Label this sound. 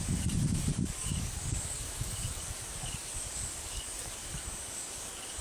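wind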